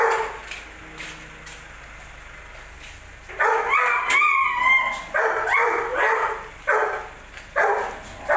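A dog barking: one bark, then a pause of about three seconds, then a longer drawn-out bark with a wavering pitch, followed by single barks about once a second.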